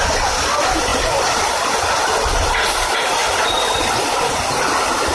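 Fountain jets spraying up and splashing back into the pool: a steady rushing hiss of falling water.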